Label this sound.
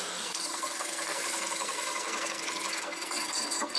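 handsaw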